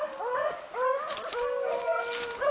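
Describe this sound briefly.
A pack of beagles baying in full cry, several overlapping voices in a continuous chorus: the hounds running hot on a rabbit's trail.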